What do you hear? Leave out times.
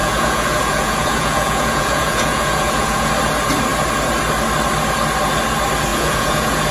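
Vertical milling machine running.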